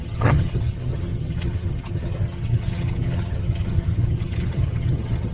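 Polygon Xtrada 7 mountain bike rolling over a dirt trail: a steady low rumble of tyres and riding, with a sharp knock at the start and another just under half a second in as the bike hits bumps.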